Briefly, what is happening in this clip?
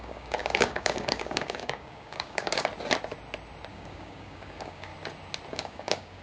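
Plastic packaging crinkling and crackling as it is handled and opened.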